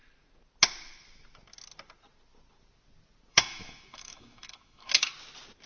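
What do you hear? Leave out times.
Irregular metallic clicks and knocks of hands and tools working at an engine's ignition distributor while a 123Ignition distributor is fitted.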